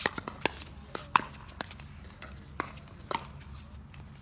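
Pickleball rally: a string of sharp pops as paddles strike the plastic ball, irregularly spaced over the few seconds, the loudest about one and a half seconds in.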